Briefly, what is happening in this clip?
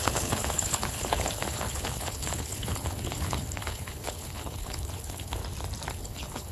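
Eggs frying in a pan over a wood campfire.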